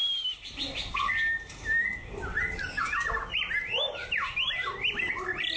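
White-rumped shama singing: a falling whistle at the start and a held note about one and a half seconds in, then a quick, varied run of rising and falling whistled notes.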